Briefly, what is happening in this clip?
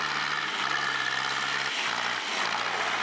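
Zetor 7211 tractor's four-cylinder diesel engine running steadily while mowing a meadow with a rear-mounted mower. The engine note shifts abruptly a few times as the sound jumps between passes.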